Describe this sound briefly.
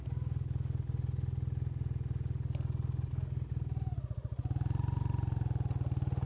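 Yamaha TDM 850 parallel-twin engine running at a steady low idle.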